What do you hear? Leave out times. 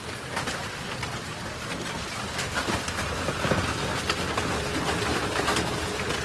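Industrial scrap-metal shredder running: a dense, continuous clatter and rattle of steel scrap being torn up, over a steady hum.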